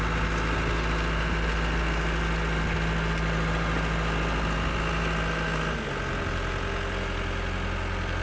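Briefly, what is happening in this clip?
Caterpillar skid steer's diesel engine running steadily while it carries a loaded pallet on its forks.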